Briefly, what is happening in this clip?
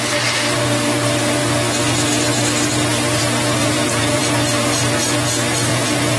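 Pencil scratching on paper as lines are drawn.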